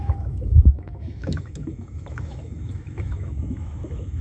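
Small boat out on the water: a low steady rumble with scattered light knocks and clicks, and one loud low thump about half a second in.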